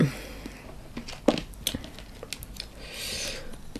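Close-up sounds of a large soy-sauce-marinated tiger prawn being pulled apart by hand, with scattered wet clicks and shell crackles, and some chewing.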